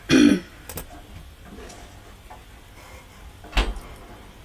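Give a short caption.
Handling noise close to the microphone.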